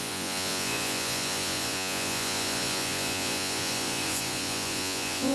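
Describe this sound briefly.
Steady rushing of a mountain stream's flowing water.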